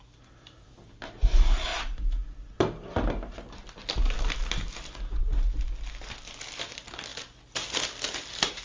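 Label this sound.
shrink wrap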